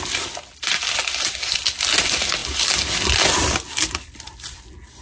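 Plastic bubble wrap crinkling and crackling as it is pulled open and unwrapped from a bottle by hand, dying away about a second before the end.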